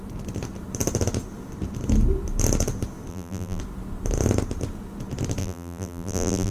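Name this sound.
clicking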